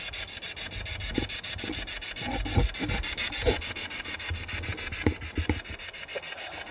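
Spirit box sweeping through radio stations: rapid, evenly chopped radio static, with a few knocks and bumps in the middle.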